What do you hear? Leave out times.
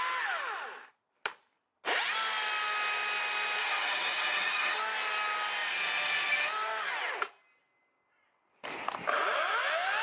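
Cordless electric chainsaws cutting through softwood pine blocks one after another, in four separate cuts with brief silences between them. Each is a high motor-and-chain whine that revs up, drops in pitch as the chain bogs into the wood, and rises again as it cuts free.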